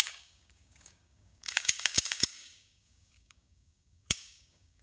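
HK CC9 pistol being dry-fired to feel its trigger break and reset: sharp metallic clicks of the trigger and action. There is a single click, then a quick cluster of clicks about two seconds in, and another single click near the end.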